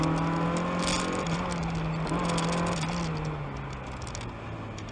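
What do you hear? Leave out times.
1992 Mazda Miata's stock 1.6-litre four-cylinder, fitted with headers and a cat-back exhaust, heard from inside the car while it is driven hard.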